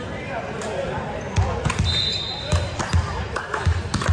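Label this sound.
ball bounce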